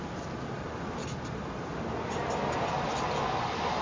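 Pen scratching on spiral-notebook paper as a handwritten entry is written and corrected, in a few short strokes about a second in and a longer run of strokes from about two seconds on.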